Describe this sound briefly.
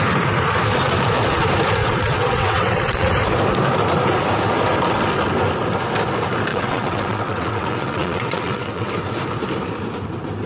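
A Power Wheels ride-on toy car rolling downhill on its plastic wheels with a steady rattling noise, fading gradually as it moves away.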